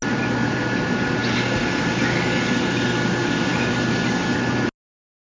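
RUPES electric polisher with a yellow foam pad running steadily: a motor hum under a high whine, starting and stopping abruptly. Its hiss brightens a little just under one and a half seconds in.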